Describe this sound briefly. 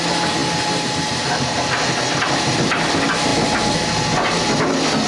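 KR Wilson flathead V8 power unit on steel casters being moved up an aluminum diamond-plate dock ramp onto a trailer: loud, continuous rumbling and rattling of the casters on the plate.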